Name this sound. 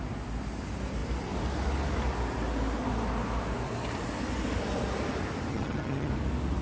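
traffic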